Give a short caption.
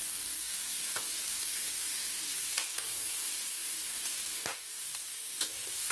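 Vegetables stir-frying in a wok: a steady sizzle, with the spatula scraping and clicking against the pan.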